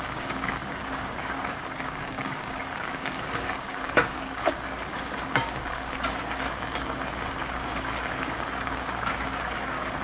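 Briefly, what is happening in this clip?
Chicken, onions and bell peppers in teriyaki sauce sizzling steadily in a frying pan.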